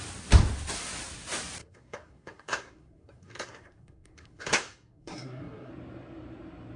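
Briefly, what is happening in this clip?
Kitchen handling sounds.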